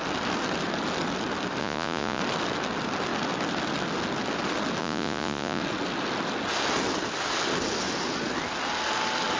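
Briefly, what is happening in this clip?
Onboard sound of a Bixler 3 RC glider in flight: a steady rush of air over the airframe with its electric motor and propeller running.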